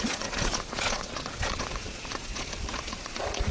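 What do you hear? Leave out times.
Bianchi mountain bike rolling downhill over a rough dirt and stone trail: the knobby tyres crackle on grit and stones while the bike rattles, an irregular stream of clicks and ticks.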